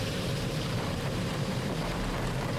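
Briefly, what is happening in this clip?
Storm wind buffeting the microphone, with rain and a faint steady hum underneath.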